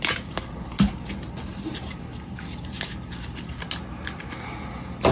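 Trading cards being handled and shuffled in the hand, with a few sharp clicks as cards are slid and set down over a low steady hum.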